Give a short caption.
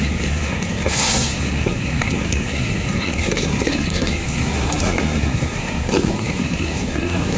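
A fully involved Range Rover burning: the fire crackles and pops.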